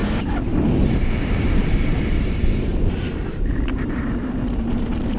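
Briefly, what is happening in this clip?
Airflow rushing over an action camera's microphone during a tandem paraglider flight: a loud, steady wind roar.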